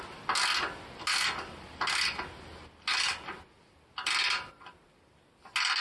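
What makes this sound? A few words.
ratchet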